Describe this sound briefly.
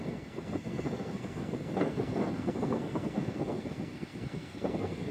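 Passenger train coaches running along the track, heard through an open window: a steady rumble of the wheels on the rails with frequent irregular knocks and clatter.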